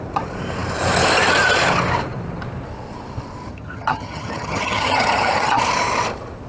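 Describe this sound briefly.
A Traxxas Rally RC car's HPI WR8 off-road tires spinning and sliding on ice.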